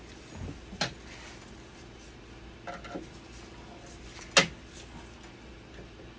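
A few sharp clicks and knocks of hard plastic and metal as parts of a dialysis machine's blood pump cabinet are handled with gloved hands and a small tool. The loudest comes near four and a half seconds in, over a faint steady hum.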